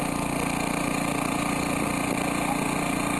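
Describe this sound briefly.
Small engine of a portable hydraulic rescue-tool power unit running steadily.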